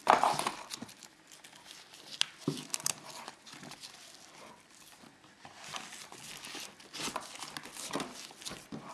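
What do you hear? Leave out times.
Rustling and light knocks of a ballistic nylon knife sheath being handled, its straps and fasteners worked by hand.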